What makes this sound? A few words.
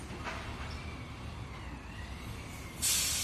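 container handler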